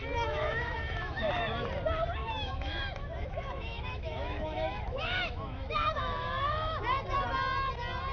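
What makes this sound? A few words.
crowd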